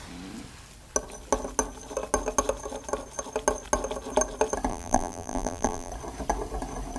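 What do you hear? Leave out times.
Wire balloon whisk beating milk and oil in a small glass bowl, its wires clicking rapidly against the glass.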